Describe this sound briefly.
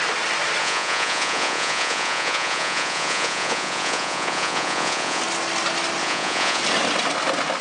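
Wood chipping machinery running and chewing through logs: a steady, heavy, loud machine din.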